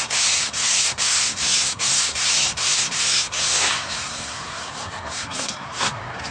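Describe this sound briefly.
Sanding block rubbed back and forth over the painted metal side of a mini fridge, buffing hemp oil into the paint.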